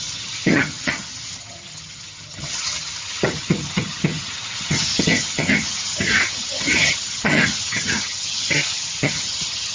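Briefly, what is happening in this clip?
Flowers and diced dried beef sizzling in hot oil in a wok, with a metal spatula scraping and knocking against the wok over and over as they are stir-fried.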